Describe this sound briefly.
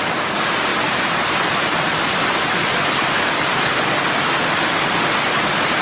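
A small mountain stream rushing and splashing over rocks and a jam of fallen logs in a little cascade: a steady, even rush of water.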